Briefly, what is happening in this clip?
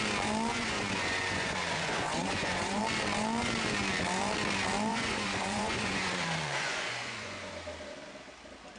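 VW Golf Mk1's 1.8 16V four-cylinder engine, breathing through four open-bellmouth Honda CBR900 motorcycle carburettors, idling steadily.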